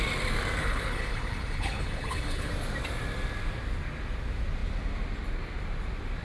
Hankou Road, Shanghai - In the corner of the road
In the corner of the road, The crowd, Bicycle brake sound, Traffic Sound, Binaural recording, Zoom H6+ Soundman OKM II
Shanghai, China, 25 November 2013